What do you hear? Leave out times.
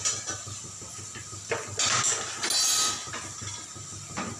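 Steel kitchen utensils and dishes clinking and scraping in a few short clatters.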